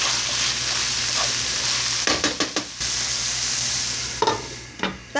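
Diced nopales sizzling in hot oil in a nonstick frying pan while a wooden spoon stirs and scrapes through them, with a few sharp scraping strokes about two seconds in. The sizzle fades near the end.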